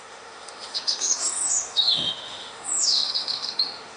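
A small songbird singing: a run of quick high chirps, then a short trill, then a phrase falling in pitch, over faint outdoor background noise.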